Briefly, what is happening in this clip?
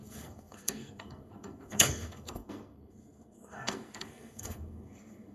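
Screwdriver working a hose clamp on an oil cooler hose: sharp metallic clicks and knocks.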